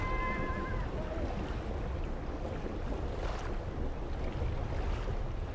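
Steady rush of flowing river water, with a low wind rumble. Just after the start comes a brief high call lasting under a second.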